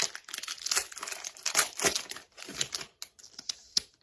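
Wrapper of a Topps Update baseball card pack crinkling and tearing as it is opened, a dense run of sharp crackles that thins out near the end, with one sharp click about four seconds in.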